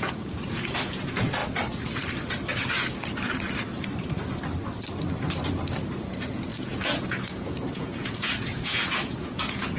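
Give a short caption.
Crumpled newspaper crinkling and rustling as hands shape it and press it onto a taped paper form, with many scattered sharp crackles over a steady low room hum.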